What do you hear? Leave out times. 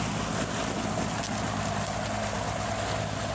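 A 42-foot Grand Banks motor yacht's engines drone steadily while the boat is underway, with water rushing along the hull and wind buffeting the microphone. A few light clicks come from the wire crab pot and rope being handled.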